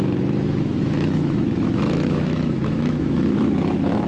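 ATV engine running at steady revs, loud and close.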